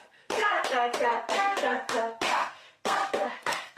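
Tap shoes striking a hard floor in a quick stamp, pick-up, step sequence: a run of sharp metal taps, about three a second, with a short break about three quarters of the way through.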